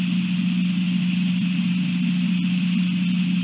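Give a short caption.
A steady low hum that never changes, over a fainter, higher steady hiss.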